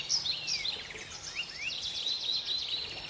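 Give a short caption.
Wild birds chirping and calling: many quick rising and falling whistled notes, several voices overlapping.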